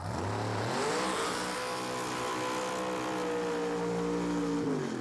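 Pro Mod drag car's engine revving up and held at high revs through a burnout, over the hiss of spinning tyres, then dropping off near the end.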